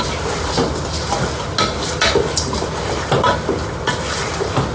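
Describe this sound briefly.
Shrimp cooking in a large aluminium pot.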